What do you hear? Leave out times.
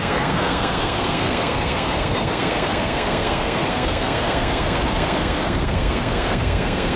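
Tornado winds of about 70 mph carrying sand and dirt past a vehicle: a loud, steady rush of wind with heavy wind noise on the microphone.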